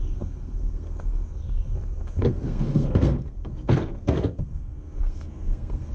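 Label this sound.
plastic water table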